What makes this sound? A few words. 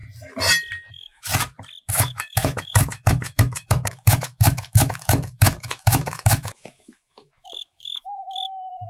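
knife chopping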